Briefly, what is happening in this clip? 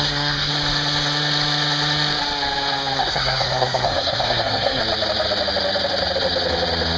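Goped GSR 25 gas scooter's small two-stroke engine running under way. Its pitch sinks.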